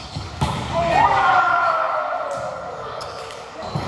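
Volleyball being played on a hardwood gym court: two sharp ball hits about half a second and a second in, echoing in the hall, then a player's long drawn-out call sliding down in pitch for about two and a half seconds.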